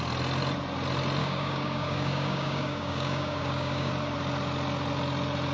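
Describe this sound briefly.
Swaraj 963 FE 4WD tractor's three-cylinder diesel engine revving up and pulling under load in deep sand, holding steady revs.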